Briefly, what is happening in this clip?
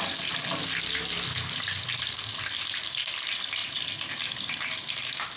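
Breaded chicken piece deep-frying in hot oil in a wok.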